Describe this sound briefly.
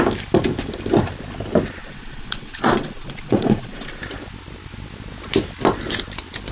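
Ratcheting plastic-pipe cutter clicking as its handles are squeezed, its blade stepping through a plastic pipe.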